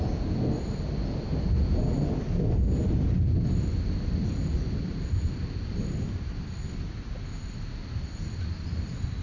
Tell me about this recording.
One Hour Thunder & rain during the night in the middle of the bananas trees, in Veracruz. Recorded by a setup ORTF with 2 Schoeps CCM4, On a Sound Devices Mixpre6 recorder, During a residency at Casa Proal (San Rafael, Veracruz)